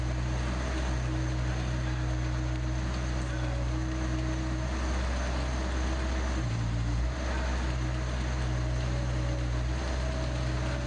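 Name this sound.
engine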